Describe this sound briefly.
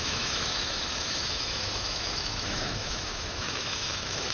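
Bacon sizzling as it fries in a small pan on a wood-fired camp stove, a steady crackling hiss.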